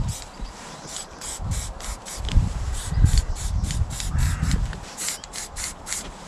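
Quick rubbing and scraping strokes against a painting surface, several a second, with dull low bumps in between.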